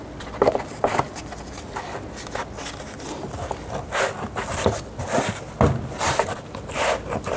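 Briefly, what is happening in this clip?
A hard plastic engine cover and its oil fill cap being handled and fitted back on: scattered clicks, knocks and scraping.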